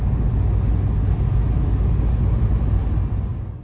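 Cabin sound of a BMW M car's V10 cruising steadily at about 3,000 rpm in sixth gear on the highway: a deep, even drone mixed with road and wind noise, running with nothing abnormal. It fades out near the end.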